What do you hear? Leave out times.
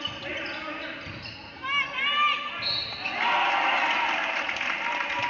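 Basketball game sounds on a hardwood gym floor: a basketball bouncing, shoes squeaking in short rising and falling chirps, and voices calling out.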